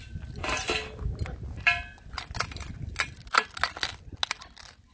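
Irregular crunching, clicking and crinkling of loose gravel, broken brick and plastic sheeting as a small puppy walks over them.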